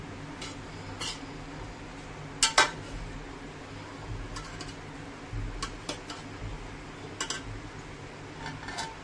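A metal serving spoon clinks and scrapes against the sides of a large metal pot while scooping through cooked biryani rice. The light clinks come at irregular moments, and the loudest is a pair about two and a half seconds in.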